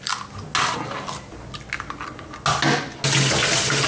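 A few sharp knocks as eggs are cracked into a bowl, then a kitchen tap running into a stainless steel sink from about three seconds in, with hands rinsed under the stream.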